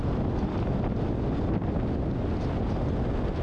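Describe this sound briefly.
Steady, loud wind buffeting the microphone: an unbroken rush with a heavy low rumble.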